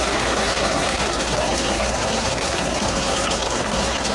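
Green fava beans simmering in olive oil and water in a frying pan: a faint, steady bubbling sizzle with fine crackles, which drops a little in level about a second in.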